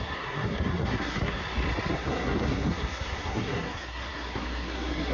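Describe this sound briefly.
Motorbike engine running while riding along a road.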